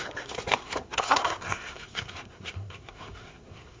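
Lightweight kraft craft paper rustling and scraping as it is handled and pressed flat, with scissors being worked under its edge. The noises are loudest in the first half and grow softer toward the end.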